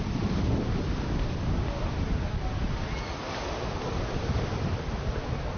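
Surf from a rough sea breaking on the shore, a steady wash of noise, with wind buffeting the microphone.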